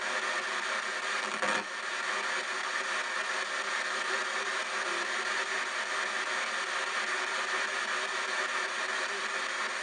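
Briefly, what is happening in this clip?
P-SB7 spirit box in reverse sweep through stereo speakers: a steady hiss of radio static with chopped station fragments.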